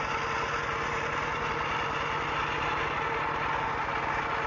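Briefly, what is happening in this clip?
A Kubota RT120 walking tractor's single-cylinder diesel engine running steadily under load with a fast, even knocking beat as the tractor pulls through wet paddy mud.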